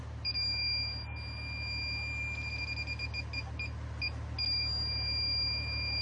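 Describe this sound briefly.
Inficon TEK-Mate refrigerant leak detector beeping in a high tone.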